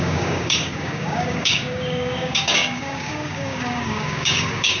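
Long steel ladle clanking and scraping against a large iron wok as fried rice is stirred and scooped, with about six sharp, unevenly spaced clanks.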